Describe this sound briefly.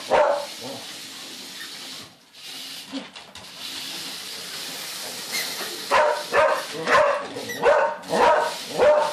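Dog barking.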